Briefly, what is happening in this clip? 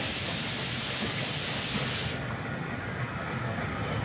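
Steam-hauled passenger coaches rolling past, a low rumble with the wheels clicking over the rail joints.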